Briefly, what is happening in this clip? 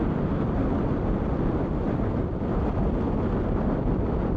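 Wind rushing over the microphone of a camera on a tandem paraglider in flight: a steady, loud, low rumbling hiss.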